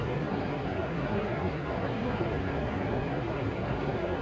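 Steady noise from an E7-series shinkansen standing at the platform with its onboard equipment running, with a few faint high steady tones and no change in level.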